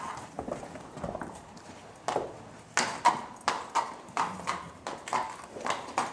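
A harness racehorse mare's hooves clip-clopping on a concrete barn aisle as she is led at a walk: sharp hoof strikes at a steady pace of about three a second from about two seconds in, with softer, scattered steps before that.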